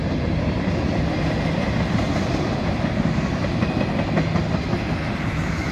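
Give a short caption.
Cars of a mixed freight train rolling past: a steady noise of steel wheels on rail with clickety-clack over the joints, made by gondolas, tank cars and boxcars in turn.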